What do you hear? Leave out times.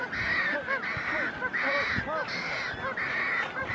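Magellanic penguin braying.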